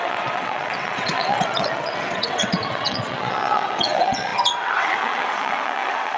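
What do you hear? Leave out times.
Basketball game sound in a gym: a basketball bouncing on the hardwood floor against a steady din of crowd and player voices and shouts, echoing in the large hall.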